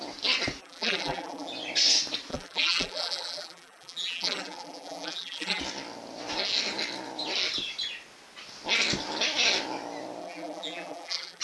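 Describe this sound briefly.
A kitten and a dog play-fighting.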